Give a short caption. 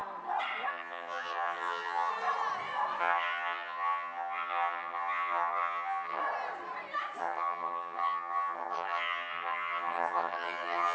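A dog barking and yipping over and over, almost without pause.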